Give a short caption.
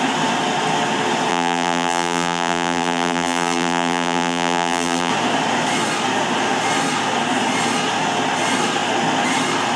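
Loud, steady mechanical drone with several held tones, the running machinery of a butcher's meat-cutting room.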